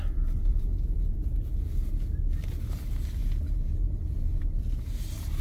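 Pickup truck rolling along a dirt driveway, heard from inside the cab: a steady low rumble of engine and tyres.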